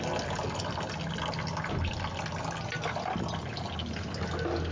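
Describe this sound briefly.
Used engine oil draining from the Suzuki Alto's oil pan into a metal drain tray: a steady splashing trickle.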